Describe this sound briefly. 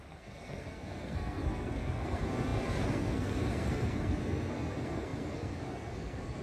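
Sea surf breaking and washing up a beach, a steady rush of waves.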